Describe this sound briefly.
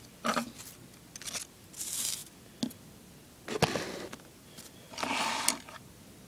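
Paper being handled on a wooden tabletop: a few short rustles and scrapes as folded sheets and cut pieces are slid and moved, with light taps between.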